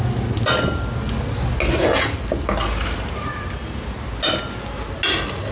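About half a dozen light metal clinks and knocks against a steel mixer-grinder jar as fried tomato and green chilli pieces are put into it.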